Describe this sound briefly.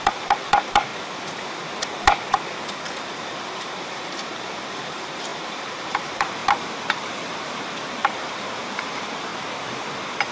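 Cleaver chopping and mincing pork with chili on a round wooden chopping block.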